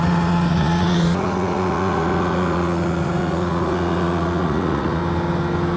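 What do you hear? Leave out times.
Polaris Widetrak LX snowmobile engine running steadily as the sled cruises over snow.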